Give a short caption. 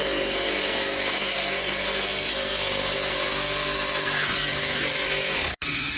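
Cordless jigsaw sawing through a wooden board.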